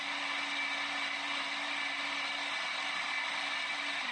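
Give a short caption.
Countertop blender running steadily while it blends a fruit and vegetable smoothie.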